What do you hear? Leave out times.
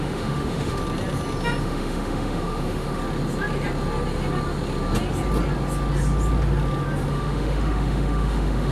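Interior of a Neoplan AN459 articulated transit bus: the engine runs with a steady low hum and a constant thin high tone.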